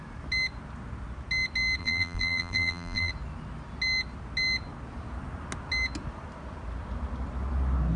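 Air fryer touch-panel control beeping as its temperature and timer are set: about ten short, high beeps in quick runs. Near the end the air fryer's fan motor starts and rises in pitch.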